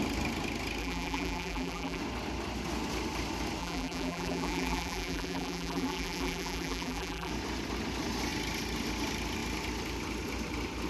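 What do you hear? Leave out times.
Tractor-driven Dashmesh paddy thresher running steadily under load, its threshing drum beating through paddy bundles as they are fed in, over the Massey Ferguson tractor's engine powering it.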